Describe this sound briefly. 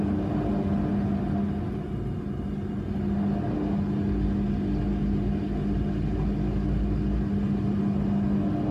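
Hoover Nextra HNWL 7146 front-loading washing machine in its wash cycle, the drum tumbling a waterlogged duvet: a steady motor hum over the churning of the wet load.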